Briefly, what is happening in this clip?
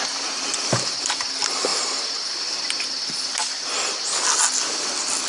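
Crinkling and rustling of a plastic soft-lure bag with clicks and knocks of fishing tackle being handled in a small boat.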